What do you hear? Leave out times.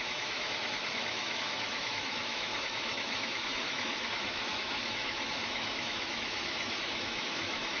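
Band sawmill blade sawing lengthwise through a hard acacia log, giving a steady, even noise throughout.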